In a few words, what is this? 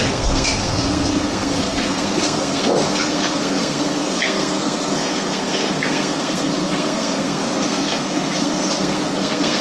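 frying pan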